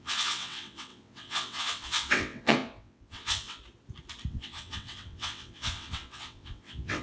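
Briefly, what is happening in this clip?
A 3x3 speedcube being turned very fast.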